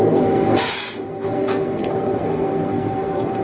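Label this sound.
machinery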